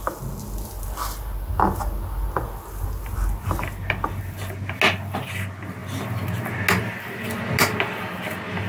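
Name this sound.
kitchen utensils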